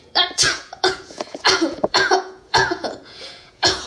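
A person sneezing and coughing repeatedly, about seven loud bursts in quick succession, roughly half a second apart.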